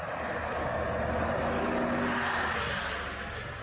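A bus driving past close by: engine and tyre noise swelling to a peak about two to three seconds in, then easing off.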